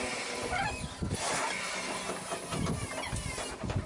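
Power drill run in several short bursts, about a second apart, while fastening a metal fascia cover.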